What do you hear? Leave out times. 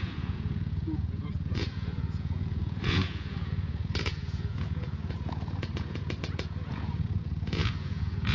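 Dirt bike engines running.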